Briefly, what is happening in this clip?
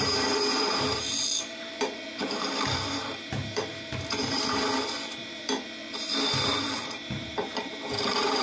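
Steel chisel cutting into a spinning wooden spindle on a wood lathe, carving captive rings free.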